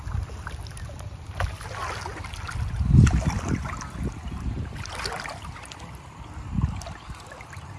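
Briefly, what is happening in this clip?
Wind rumbling on the microphone over water lapping and sloshing around a man wading in shallow floodwater with a cast net.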